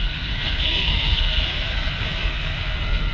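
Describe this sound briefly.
Airflow rushing steadily over the camera microphone in flight, with a faint high whistle that slowly wavers up and down in pitch.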